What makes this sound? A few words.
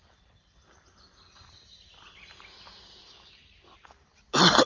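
cough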